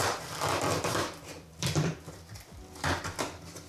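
A cardboard box being torn open by hand: a string of irregular rips and scrapes as the taped seam and flaps are pulled apart, then plastic wrap inside rustling near the end.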